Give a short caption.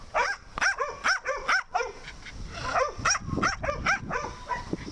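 Small dogs barking excitedly, a fast run of short, repeated barks that keeps going with little pause.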